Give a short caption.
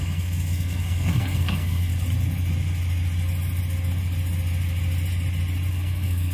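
A Komatsu PC210 hydraulic excavator's diesel engine runs at a steady pitch.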